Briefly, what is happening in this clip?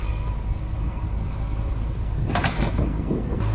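JCB 3DX backhoe loader's diesel engine running steadily while the backhoe arm digs out a tree stump.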